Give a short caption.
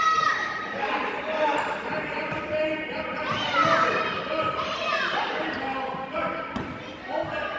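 Spectators talking and shouting in a gymnasium, with a basketball bouncing on the hardwood court.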